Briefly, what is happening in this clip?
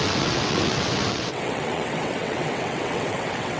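Rushing water of a rocky mountain stream pouring over boulders and small cascades, a steady rush.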